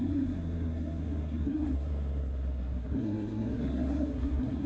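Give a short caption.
CFMOTO 450SR's parallel-twin engine under way, the revs climbing and dropping several times as the bike accelerates and slows.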